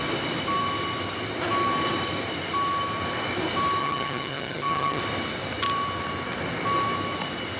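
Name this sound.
level crossing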